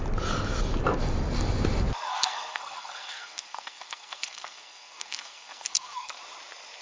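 Handling sounds of a rolled pork roast being trussed with kitchen twine on a wooden cutting board: scattered sharp clicks and soft rustles. A low rumble cuts off suddenly about two seconds in.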